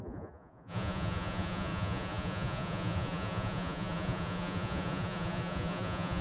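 Steady hum of a large car ferry's machinery heard on deck, with a strong rushing noise over it. The sound starts abruptly about half a second in, and one low tone in the hum drops out near the end.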